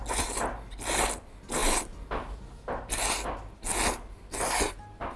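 A person slurping very thick, firm Yoshida udon noodles in a run of hard, noisy slurps, roughly one every half-second to second, fading to weaker ones near the end.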